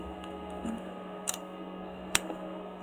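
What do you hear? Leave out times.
Small hard-plastic clicks and taps of a Beyblade Burst Gachi layer being assembled by hand, its parts snapping and pressing together.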